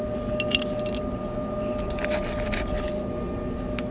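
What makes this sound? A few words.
wrench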